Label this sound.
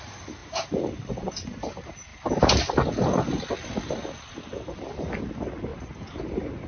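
street noise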